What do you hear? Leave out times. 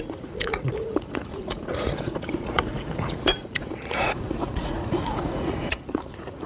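People eating seafood stew at close range: chewing and sucking at shellfish, with many short sharp clicks of chopsticks and shells throughout.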